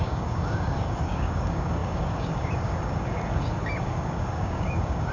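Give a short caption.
Birds calling again and again in short, scattered calls, several curving up or down in pitch, over a steady low rumble.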